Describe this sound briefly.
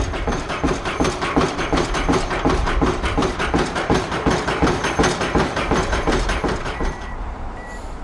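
Pile-driving rig's hydraulic impact hammer driving a concrete pile into the ground.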